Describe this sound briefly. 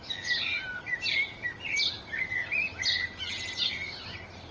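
Small garden songbirds chirping and singing, a busy mix of short high chirps and warbled phrases.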